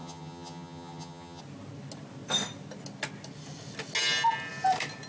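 Cuckoo clock ticking while its minute hand is turned by hand, with a sharp click about halfway. Near the end the mechanism whirs and gives a two-note cuckoo call, high then low.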